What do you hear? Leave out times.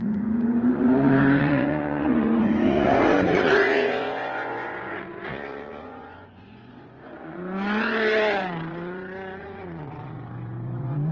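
Sports cars pulling away one after another, including a red Ferrari V8, each engine revving up through the gears with rising pitch and breaking off at upshifts.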